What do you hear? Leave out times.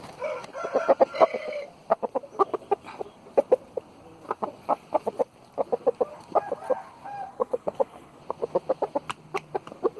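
Young roosters clucking in quick runs of short clucks, with crowing among them.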